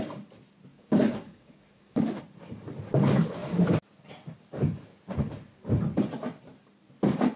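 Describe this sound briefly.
Irregular bursts of scuffling, rustling and knocking as girls scramble and thrash over a cardboard box and a blanket, mixed with animal-like noises made with the voice.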